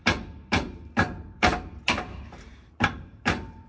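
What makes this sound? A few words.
hammer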